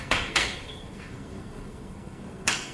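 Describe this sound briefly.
Chalk on a blackboard while writing a word.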